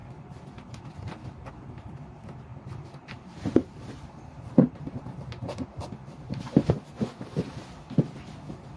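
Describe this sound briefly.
Sneakers being put on and laced on a wooden floor: scattered soft knocks and handling rustles, with a low steady hum underneath.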